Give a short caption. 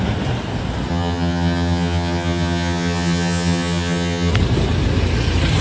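A car engine running as the car rolls slowly up and comes to a stop, a steady low rumble.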